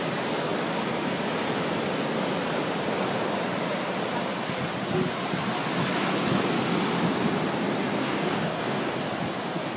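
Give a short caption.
Ocean surf breaking and washing up a sandy beach.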